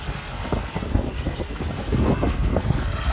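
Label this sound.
pickup truck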